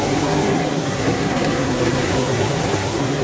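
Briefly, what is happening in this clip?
Airboat engine and air propeller running loud and steady, the pitch rising and falling several times.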